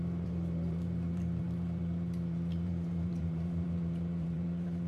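A steady low mechanical hum with an even, unchanging pitch, with a few faint soft clicks scattered through it.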